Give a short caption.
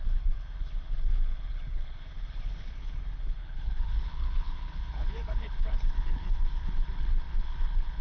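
A boda-boda motorcycle riding along a dirt road, heard from on board. Heavy wind buffeting on the microphone covers the small engine's steady running.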